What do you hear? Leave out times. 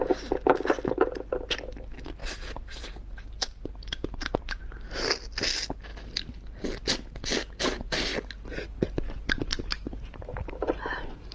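Close-up crunching and chewing of cooked hermit crab: repeated sharp cracks as the shell and legs are bitten and chewed, coming in clusters, with wetter chewing between them.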